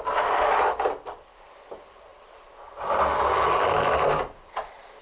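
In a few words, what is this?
knife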